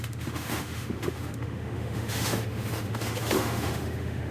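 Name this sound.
car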